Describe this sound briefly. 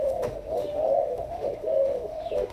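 Spotted doves cooing: a steady run of short, repeated low coos, several of them overlapping.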